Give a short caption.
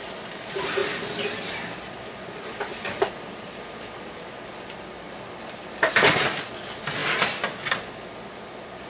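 Creamy shrimp and zucchini sauce simmering in a cast-iron skillet, a steady low sizzle.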